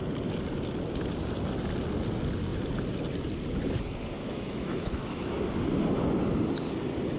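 Ocean surf washing up over a rocky shore, with wind buffeting the microphone. The wash swells louder about five and a half to six and a half seconds in.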